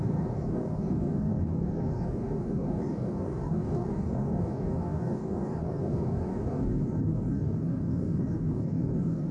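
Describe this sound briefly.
Steady low roar inside the passenger cabin of an Airbus A350-900 in cruise: airflow and Rolls-Royce Trent XWB engine noise, even throughout.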